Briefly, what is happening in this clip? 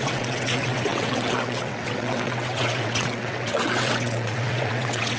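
River water swishing and lapping around a small inflatable boat moving quickly downstream, over a steady low hum, with a few light knocks.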